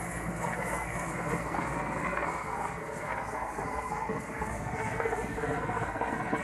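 Military helicopter flying overhead: the steady beat of its rotor blades over the drone of its engines.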